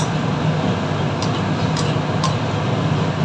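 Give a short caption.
Spatula scraping and stirring chopped bacon in a nonstick wok, with a few sharp clicks as it knocks the pan, over a steady hiss.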